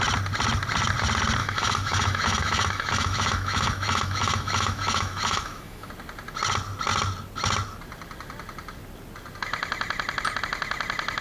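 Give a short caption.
Airsoft rifle firing.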